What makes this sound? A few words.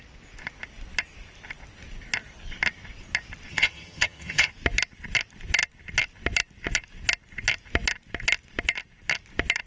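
footsteps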